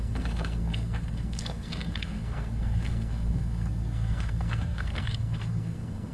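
A rake scraping and crunching across stony ground in short, irregular strokes, over a steady low rumble.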